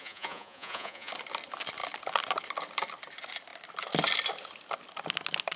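Screwdriver turning a light switch's green ground screw down onto a looped copper ground wire: a run of small, irregular clicks and scrapes of metal and plastic, with one louder bump just after four seconds in.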